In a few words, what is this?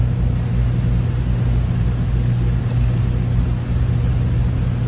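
room hum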